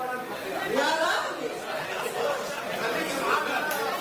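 Several people talking and laughing over one another at once, indistinct chatter in a large hall.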